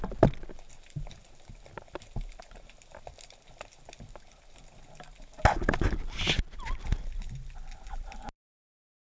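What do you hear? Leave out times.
Underwater sound picked up by a GoPro in its waterproof housing: a steady fizz of fine clicks and water noise.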